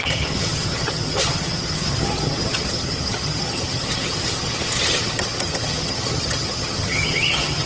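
Forest ambience: insects keep up a steady high-pitched drone, with scattered light clicks and rustles of twigs and leaves.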